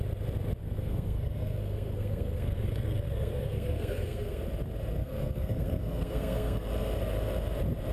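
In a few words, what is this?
motorcycle engine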